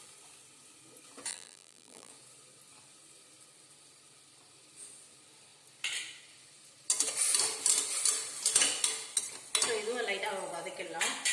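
A metal spoon scraping and clinking inside a steel pressure cooker as diced potato and tomato are stirred, possibly in melted butter. A few light knocks come first, then steady stirring over the second half.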